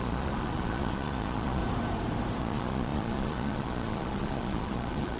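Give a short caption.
Steady outdoor ambience: a low, even rumble with a faint high insect trill pulsing rapidly over it. Three short, sharp high bird chips stand out.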